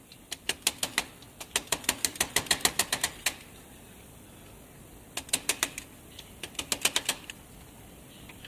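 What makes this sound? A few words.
saw blade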